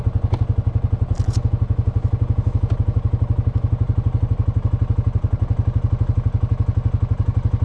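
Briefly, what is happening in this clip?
Honda Foreman ATV's single-cylinder engine running under way, its pitch shifting up and down.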